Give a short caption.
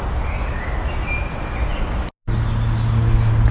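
Outdoor ambience: faint, short chirps of small birds scattered over a steady low rumble.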